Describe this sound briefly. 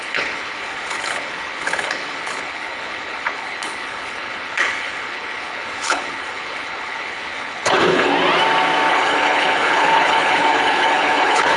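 Sharp clunks of the Kingston HL4000 engine lathe's headstock gear-selector levers being shifted.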